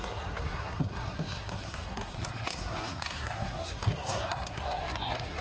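Table tennis ball clicking sharply off rackets and the table during a rally, over the steady hubbub and voices of an arena crowd.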